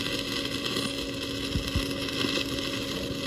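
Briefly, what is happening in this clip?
Stick-welding arc of a 1/8-inch Lincoln 5P 6010 electrode burning on a steel T-fillet joint, a steady crackle as the bead is run with an up-down whip motion.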